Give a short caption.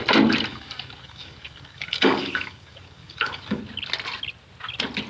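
Water splashing and sloshing in irregular short bursts.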